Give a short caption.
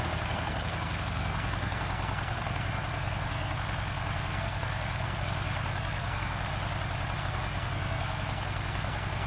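2006 Harley-Davidson Street Bob's fuel-injected Twin Cam 88 V-twin starting up and settling into a steady idle through what sounds like the standard exhaust.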